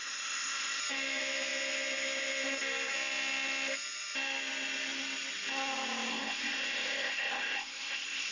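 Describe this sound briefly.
End mill on a Warco milling machine cutting a mild steel block.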